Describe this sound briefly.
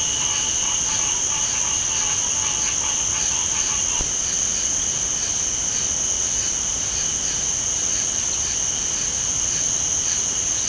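Night insect chorus.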